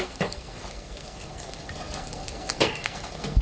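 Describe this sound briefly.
Metal ladle clinking and scraping against a carbon-steel wok as fried rice is served out.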